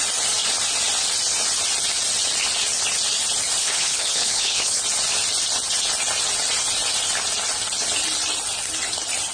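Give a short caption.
Paneer cubes frying in hot refined oil in a kadai.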